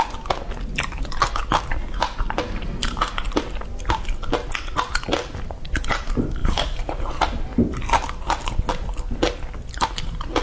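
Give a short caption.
Teeth biting and chewing through a frozen block of passion fruit ice: a dense run of sharp, crackly crunches with short gaps between bites.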